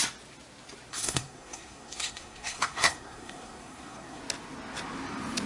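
Scattered light clicks and rustles from handling and movement around a cat and a feather wand toy on a cloth; a faint low hum comes up in the last couple of seconds.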